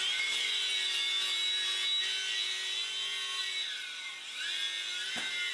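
Angle grinder with a paint-stripping disc spinning up, then grinding old paint and rust off a steel wagon wheel rim. The motor pitch sags as the disc bites under load, about three and a half seconds in and again near the end, then recovers.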